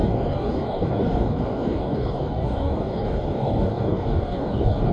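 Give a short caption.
Ocean surf washing and foaming against a rock ledge, with wind buffeting the microphone.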